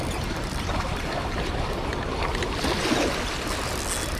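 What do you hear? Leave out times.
Steady rush of turbulent water pouring out below the open spillway gates, with a low wind rumble on the microphone.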